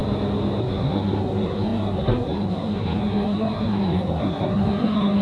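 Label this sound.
hum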